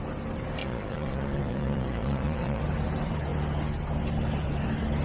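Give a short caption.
Outboard motor of a MacGregor 26X sailboat running steadily.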